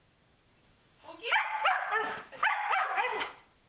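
A dog barking: a quick run of several high-pitched barks starting about a second in and lasting about two seconds.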